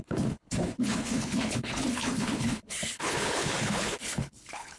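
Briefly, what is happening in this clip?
Choppy run of short, rapidly cut kitchen sounds: water splashing and sloshing as food is dumped into a steel sink full of water, with cracks and scraping among them.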